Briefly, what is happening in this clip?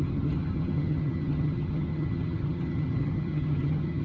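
Inside the cabin of a Boeing 737-900ER taxiing: a steady low rumble.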